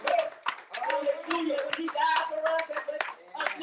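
Hand clapping, about three claps a second, over a voice speaking in a small room.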